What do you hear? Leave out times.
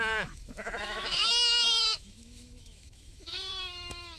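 Bleating from a mixed flock of goats and sheep.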